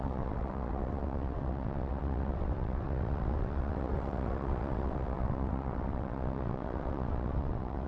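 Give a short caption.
Steady road traffic noise from a city street, with cars and trucks passing.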